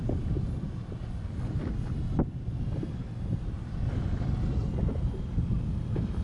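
Wind buffeting the microphone on a boat on open water, a steady low rumble, with one sharp knock about two and a half seconds in.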